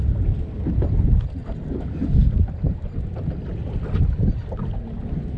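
Wind buffeting the microphone, a gusting rumble, over the wash of water along the side of a small boat.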